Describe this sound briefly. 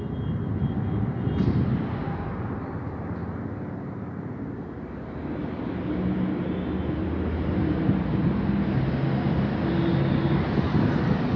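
Street traffic noise.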